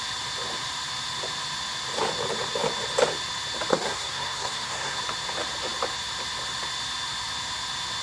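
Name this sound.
clicks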